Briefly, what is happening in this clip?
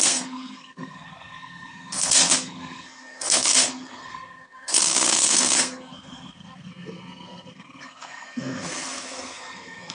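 MIG welder laying short tack and stitch welds on a sheet-steel quarter panel.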